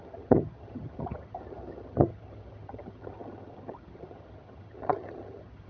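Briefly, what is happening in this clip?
A kayak on the water: irregular splashing and water sloshing against the plastic hull, with scattered sharp knocks and clicks of gear on the hull.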